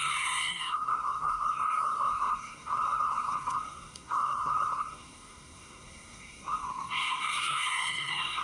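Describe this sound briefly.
Zebra dove (perkutut) singing: a run of short, trilled coos at a steady pitch, one after another.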